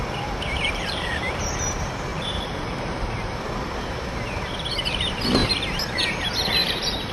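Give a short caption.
Songbirds chirping in several short bursts over a steady outdoor background noise.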